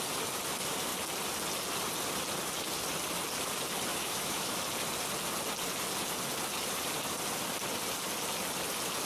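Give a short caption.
Steady heavy rain falling on broad-leaved forest foliage: a dense, even hiss with scattered sharper drop ticks.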